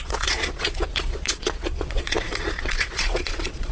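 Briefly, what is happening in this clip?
Close-miked peeling and eating of braised eggs: shell crackling and tearing as it is picked off, mixed with chewing and wet mouth sounds.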